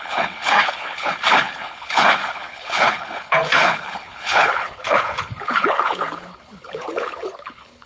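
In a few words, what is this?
water splash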